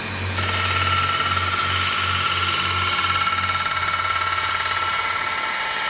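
Bench belt sander running with a workpiece pressed against the belt: a steady motor hum that pulses slowly under a grinding hiss, with a steady high whine from about half a second in as the piece bears on the belt. It cuts off abruptly near the end.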